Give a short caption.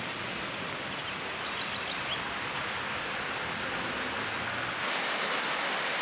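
Rushing floodwater: a swollen river flowing.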